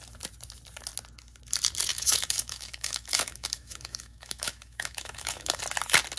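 Foil wrapper of a Topps Chrome trading-card pack being torn open and crinkled by hand, faint at first and getting louder and busier about one and a half seconds in.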